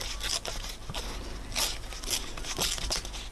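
Paper scraps rustling and crackling as they are handled and moved about on a cutting mat, in a few short, separate bursts.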